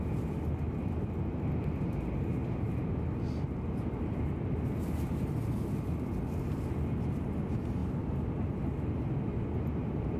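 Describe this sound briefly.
Cabin noise inside an N700 series Shinkansen at high speed: a steady low rumble from the running gear and the air rushing past, with faint light clicks now and then.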